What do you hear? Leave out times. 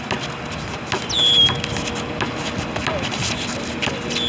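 A basketball being dribbled and bounced on an outdoor concrete court.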